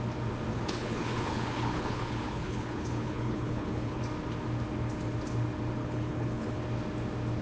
Light Rain and Thunder, New Haven, 2022-05-28 14.52.23
A light rain and some thunder recorded from the inside of my apartment, to a light open window on my Shure MV88. Unprocessed. Some cars passing by, rain receding.
field-recording, indoors, nature, storm, thunder, thunderstorm